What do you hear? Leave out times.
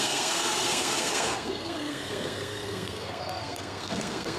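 Radio-controlled model construction vehicles at work: small electric drive motors and sound-module engine noise, over a background of crowd chatter.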